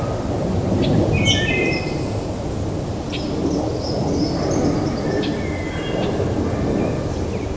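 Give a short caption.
Wood thrush singing.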